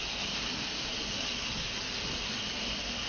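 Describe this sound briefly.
Several wind-up Capsule Plarail toy trains running round a small plastic track.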